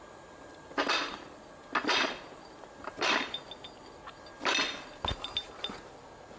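Fly press driving a hexagon punch into a red-hot steel bar: four sharp metal strikes about a second apart, each with a short ring, followed by a few lighter clinks.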